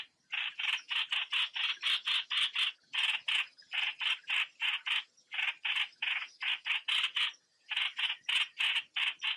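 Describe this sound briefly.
Recorded distress calls of the chao chảo, a bulbul.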